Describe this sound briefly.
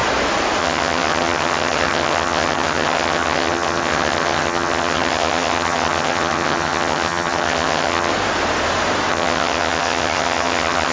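An off-road 4x4's engine running steadily while the vehicle sits stuck in deep mud.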